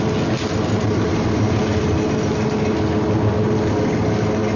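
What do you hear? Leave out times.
Sugarcane roller crusher mill running steadily while crushing cane. It makes a loud, constant mechanical noise with a steady hum at several pitches.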